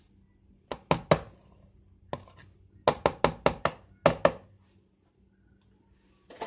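A red plastic measuring cup knocked against a clear plastic mixing bowl to get the butter out: about a dozen sharp knocks in quick groups of two to four, with a pause before a last few near the end.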